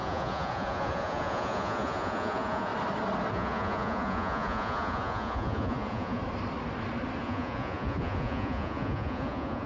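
A Sapporo Municipal Subway 5000-series rubber-tyred train pulling out of the station. Its inverter motor whine rises in pitch as it gathers speed over a steady rumble of the passing cars, and the sound eases off slightly near the end as the train heads into the tunnel.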